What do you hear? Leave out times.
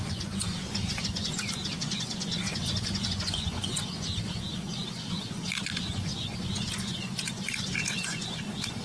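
Snail-eating sounds: snails sucked out of their shells.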